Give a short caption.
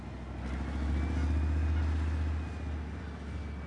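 Gepard tank's 10-cylinder MTU engine of about 37 litres running under load.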